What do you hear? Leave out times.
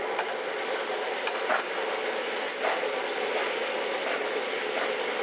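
Chopped vegetables cooking in a pot.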